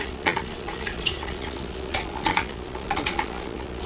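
Stirring sticks tapping and scraping in plastic pouring pitchers as mica colorant is mixed into liquid cold-process soap batter: scattered light clicks and scrapes over a steady low hum.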